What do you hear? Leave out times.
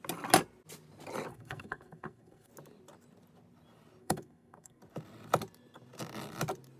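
Tools and parts being handled on a wooden workbench: scattered clicks and taps, with a few short bursts of scraping and rustling, over a faint steady hum.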